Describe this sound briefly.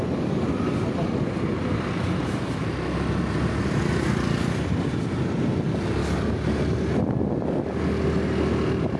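Wind buffeting the microphone over the steady running of a motorbike riding along at road speed.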